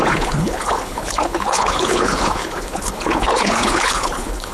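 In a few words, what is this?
audience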